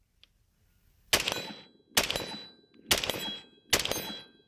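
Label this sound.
rifle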